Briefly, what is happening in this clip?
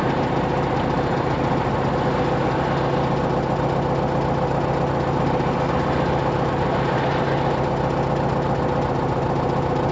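Car engine idling steadily.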